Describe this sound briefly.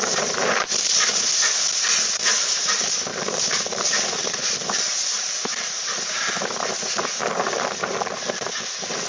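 Steam hissing from the LMS Princess Coronation Class Pacific No. 46233 'Duchess of Sutherland', a steady hiss that slowly fades.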